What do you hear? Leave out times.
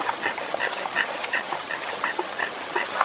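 Six-day-old husky puppies suckling at their mother.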